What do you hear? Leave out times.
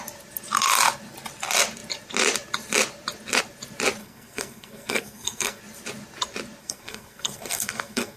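Close-miked chewing of a chunk of 'Snezhok' chalk: irregular, crisp crunches as the chalk breaks between the teeth.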